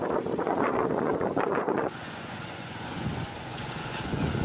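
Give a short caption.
Several small underbone motorbikes ride past in a group, their engines running steadily. The sound changes abruptly a few times as the scene cuts.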